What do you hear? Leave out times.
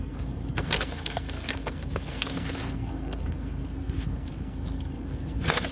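A brown paper fast-food bag crinkling and rustling as it is handled, with eating sounds, in irregular crackly bursts over a steady low hum of the car.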